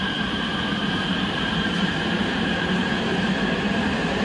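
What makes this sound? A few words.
freight train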